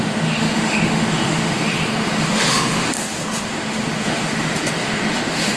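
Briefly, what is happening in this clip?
Outdoor ambience of a hushed crowd with bird chirps, broken by a few sharp clicks from the ceremonial guards' heel clicks and rifle handling during the changing of the guard.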